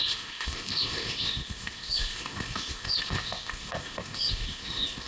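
Footsteps shuffling and crunching on dry leaf litter, with a few sharp twig snaps about three to four seconds in. A small bird repeats short, high chirps that fall in pitch.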